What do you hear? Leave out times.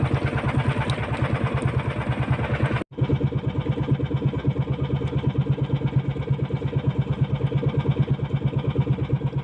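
Engine of a small outrigger boat (bangka) running steadily with a fast, even pulse.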